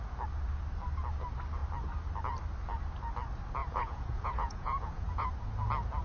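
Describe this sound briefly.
Chorus of common toads calling.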